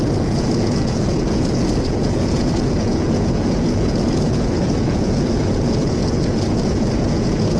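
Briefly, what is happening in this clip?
Jet engines and airflow of a Southwest Boeing 737 heard from inside the cabin while the plane taxis: a loud, steady rumble with a hiss on top that holds level without spooling up.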